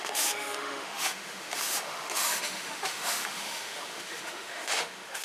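Hands rubbing and patting flour-dusted wheat dough on a board in short, irregular strokes, with the strongest pair near the end. A steady low hum runs underneath.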